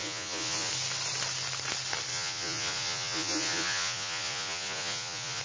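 Ghatkol leaf paste frying in oil in a kadai, a steady sizzle now that its water has cooked off, with a metal spatula now and then scraping as it is stirred.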